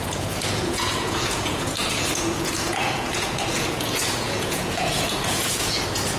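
German Shepherd eating from a stainless steel bowl: irregular clinks and knocks of its muzzle against the metal bowl as it eats.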